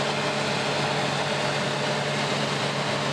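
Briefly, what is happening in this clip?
New Holland FR9060 self-propelled forage harvester chopping corn under load and blowing silage into a truck running alongside: a steady machinery and engine drone with a dense hiss.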